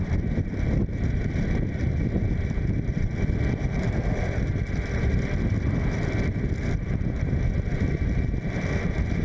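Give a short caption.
2004 Suzuki GSF600 Bandit's inline-four engine running steadily at cruising speed, with wind rushing over the microphone.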